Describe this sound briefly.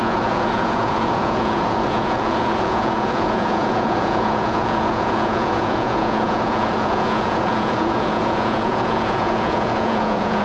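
Kawasaki SX-R 1500 stand-up jet ski's four-cylinder four-stroke engine running steadily under way.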